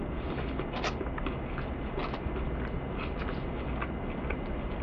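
A person chewing a bite of a crispy breaded spicy chicken sandwich: small, irregular crunching clicks over a steady low hum.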